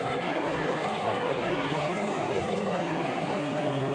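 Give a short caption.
A field of USRA Modified dirt-track race cars with V8 engines running laps together. Several engines overlap, their pitch rising and falling as the cars go through the turns and down the straights.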